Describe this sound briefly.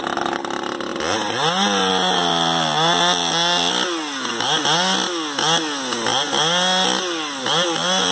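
Chainsaw cutting into a large pine log.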